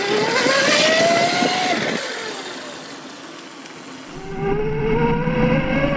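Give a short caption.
Conway E-Rider electric mountain bike's mid-drive motor whining, its pitch rising as it speeds up and falling as it eases off, several times over.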